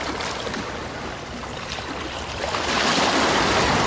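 Sea surf washing against a rocky shore, with a louder surge of surf about three seconds in.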